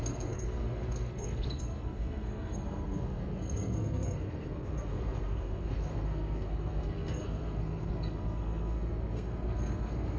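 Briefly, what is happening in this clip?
Volvo B9R coach's rear-mounted six-cylinder diesel engine and road noise heard from inside the cabin while underway, a steady low drone.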